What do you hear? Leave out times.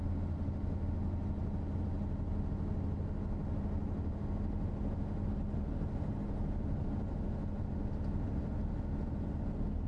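Isuzu Gala III coach's 12PE1 V12 diesel engine running under way: a steady low drone with an unchanging pitch throughout.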